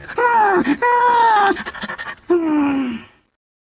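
Three drawn-out, voice-like wailing moans, faint beside the narration. The last is lower and slides down in pitch.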